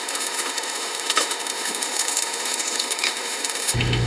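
Thin stream of hot water poured from a kettle into a ceramic pour-over coffee dripper, trickling and dripping through the grounds into a glass server, with one sharp click about three seconds in. Near the end the sound changes abruptly to brewed coffee being poured from the server into a glass mug over a low steady hum.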